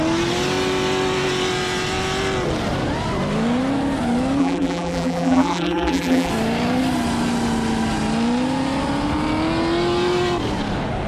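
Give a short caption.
Drift car engine revving hard, its pitch swinging up and down again and again as the car slides through the corners, over tyre squeal and screech.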